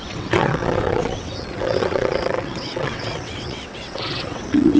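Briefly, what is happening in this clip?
Lioness snarling and growling again and again in short calls, several trailing off into a low falling growl: the defensive threat of a lioness cornered up a tree by Cape buffalo.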